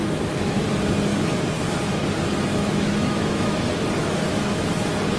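Steady, loud rumbling hiss of a metro station platform, with a low hum running through it.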